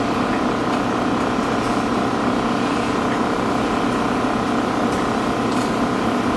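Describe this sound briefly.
Pancake batter being beaten in a bowl.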